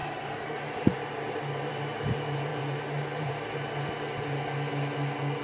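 3D printer's cooling fans running steadily under a low hum that pulses about three times a second, with a sharp click about half a second in and a softer knock a little later as the gantry is handled.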